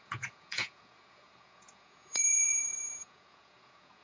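Two faint clicks, then a single bright ding that rings out with a clear bell-like tone and fades over about a second.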